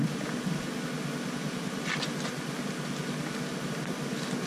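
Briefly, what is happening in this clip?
A steady low mechanical hum.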